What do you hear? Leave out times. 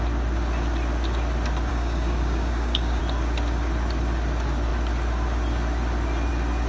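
Steady low hum and room noise, with a few faint clicks.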